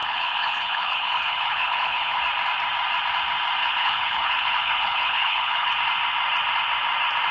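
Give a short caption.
HO scale model of a Norfolk Southern MP15DC switcher running slowly along the track with two freight cars, a steady hum from the model's motor and wheels.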